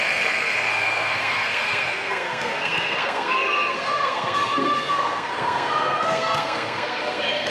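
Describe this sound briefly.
Volleyball being struck and bouncing off the hardwood court amid players' and spectators' voices, with short squeaks and sharp hits echoing in a large gym.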